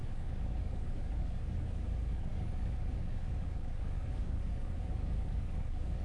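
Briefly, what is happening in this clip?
Steady loud low rumble of road and engine noise heard from inside the cabin of a moving vehicle on a wet highway.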